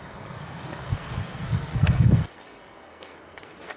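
Outdoor rustling with a steady hiss and a few soft thumps about two seconds in, which cuts off abruptly about halfway through.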